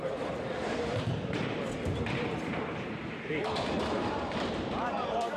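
Voices talking across a large bowling hall, with a couple of heavy thuds, typical of nine-pin bowling balls landing and rolling on the lanes, about one and one and a half seconds in.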